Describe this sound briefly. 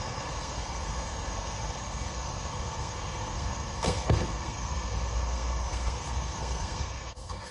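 A horsebow shooting a feather-fletched carbon arrow.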